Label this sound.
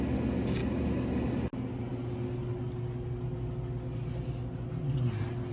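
machine hum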